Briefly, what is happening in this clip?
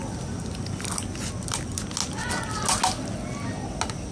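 Scattered short, sharp scrapes, knocks and wet rubbing as whole boal catfish are cleaned with ash in an aluminium basin and scraped against the blade of a boti.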